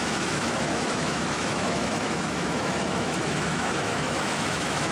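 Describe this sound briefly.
PET bottle recycling line machinery running with a steady, even noise as shredded plastic flakes are thrown out of the machine's outlet.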